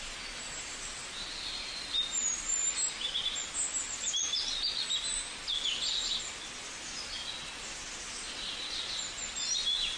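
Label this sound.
bird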